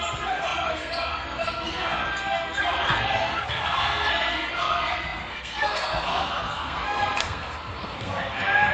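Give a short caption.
A basketball being dribbled on a hardwood gym floor, with repeated bounces most frequent early on. Players' and spectators' voices carry over it, echoing in a large gym.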